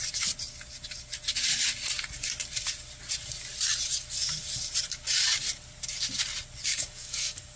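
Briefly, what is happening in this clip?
Folded paper origami units rustling and crinkling as hands grip and press them into the ring of a 3D origami swan, in many short, irregular crackles.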